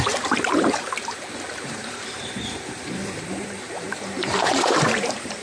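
Cast net and caught fish being handled on wet river rocks: scattered rustles and small clicks in the first second, then a louder rustling rush about five seconds in.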